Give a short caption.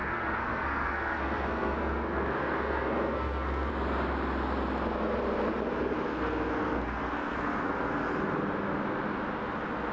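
Road traffic.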